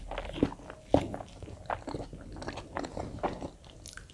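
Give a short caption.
Close-miked chewing and crunching of a breadcrumb-coated Findus Sofficino, a stuffed crepe, with irregular crisp crunches.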